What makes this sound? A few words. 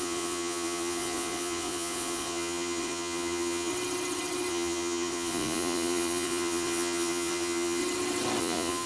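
wood lathe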